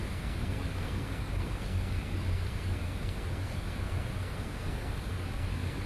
Ln., Sec., Bade Rd., Da’an Dist. - Air-conditioning noise
Greenbelt Park, Air-conditioning noise, Hot weather, Bird calls
Da’an District, Taipei City, Taiwan, 18 June 2015, 16:13